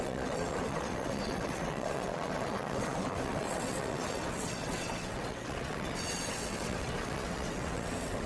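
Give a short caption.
Passing freight train.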